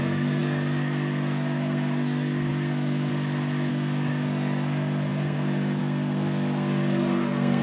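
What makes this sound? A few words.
electric motor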